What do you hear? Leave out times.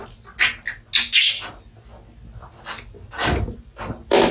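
Water splashing and dripping in short bursts as hands wash a wet baby monkey over a plastic basin.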